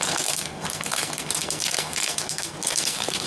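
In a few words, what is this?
plastic packaging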